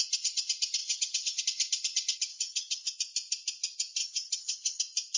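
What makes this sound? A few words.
lovebird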